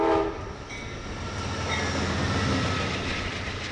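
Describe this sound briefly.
Amtrak Capitol Limited passenger train passing at speed.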